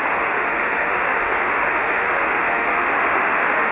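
Static and band noise from an HF receiver tuned to single-sideband on the 75-meter band, a steady hiss with no station transmitting.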